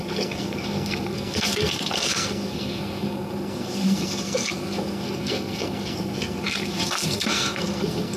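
Dishwasher drain pump running on with a steady hum and a little liquid gurgling, with sharp knocks about one and a half and seven seconds in. The pump keeps going though the sump is empty, which the owner takes for the flood float switch possibly having water under it and being stuck up.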